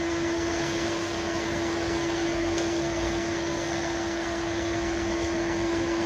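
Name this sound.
machine hum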